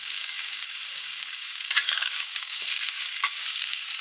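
Cubed tempe with sliced shallots and garlic sizzling in oil in a wok, stirred with a metal spatula. A steady frying hiss, with a couple of sharper scrapes of the spatula against the pan, the loudest about halfway in.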